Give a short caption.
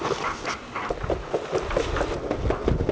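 Wheeled luggage rolled along a wooden boardwalk, with footsteps: a rapid, uneven clatter of the wheels over the plank joints.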